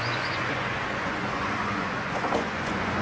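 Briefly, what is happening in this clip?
A large wooden barn door being pushed open.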